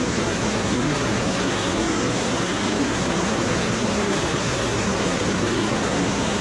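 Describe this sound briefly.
Loud, steady rush of whitewater pouring over a low weir and churning in the wave at its foot, heard from a kayak sitting in the foam.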